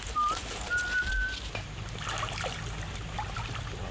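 A few short, steady whistled notes over light crackling of steps through grass, giving way after about a second and a half to faint trickling and splashing water.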